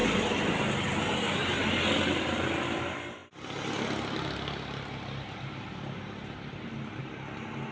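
Truck engines passing close on a road, with road noise. About three seconds in, the sound drops out for a split second, then another truck engine is heard approaching, getting louder near the end.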